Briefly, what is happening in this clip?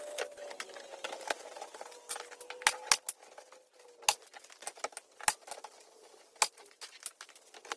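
Large cardboard sheets being handled and folded around a plywood shipping crate: rustling, flexing and scraping, with scattered knocks and thumps.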